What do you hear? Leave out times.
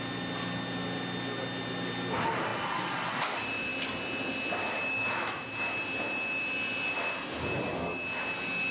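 Mitsui Seiki HU63A horizontal machining center running: a loud, steady mechanical hum with scattered clatter.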